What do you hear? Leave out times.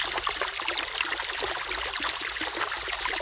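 Running river water, a steady babbling.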